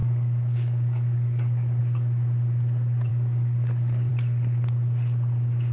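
A steady low hum with faint scattered clicks and taps, the sounds of a phone being handled and picked up.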